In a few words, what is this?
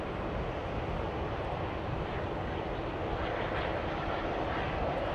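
jet engine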